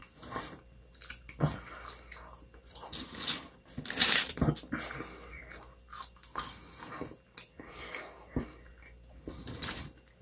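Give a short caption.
A person chewing and eating French fries close to the microphone.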